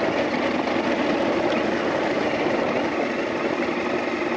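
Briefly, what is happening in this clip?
Off-road trail motorcycle engine running steadily under way on a gravel dirt track, its pitch holding fairly even with small rises and falls.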